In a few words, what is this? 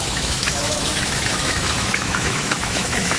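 waterfall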